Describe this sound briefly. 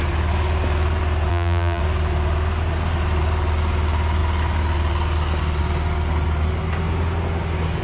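Kubota compact excavator's diesel engine running steadily as it digs.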